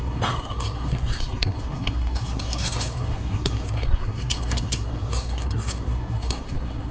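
Close-up chewing and biting of McDonald's french fries: irregular crisp clicks and mouth smacks, over a steady low hum.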